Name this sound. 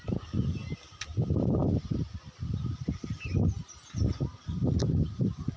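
wind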